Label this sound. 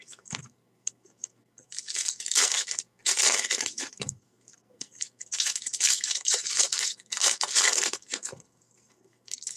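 card pack wrapper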